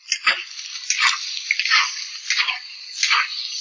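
Metal spatula stir-frying a wok full of shrimp, squid, potato and freshly added onion: a series of irregular scrapes and tosses against the iron wok over a steady sizzle.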